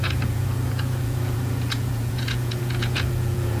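Light, irregular clicks and taps of fingers handling a plastic Lego car and toy trailer hitch while fitting a bent-metal coupling pin, over a steady low hum.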